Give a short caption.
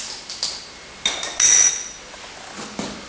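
Scattered metallic clicks and scrapes.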